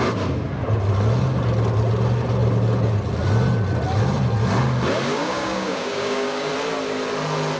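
Mud bog truck's engine running loud, with a wavering pitch as the throttle is blipped at the start line. About four and a half seconds in it revs up hard as the truck launches. The revs cut out briefly twice near the end, then drop away.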